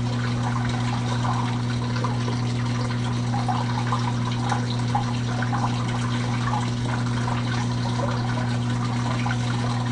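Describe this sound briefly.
Aquarium filter running: water trickling and splashing over a steady low motor hum.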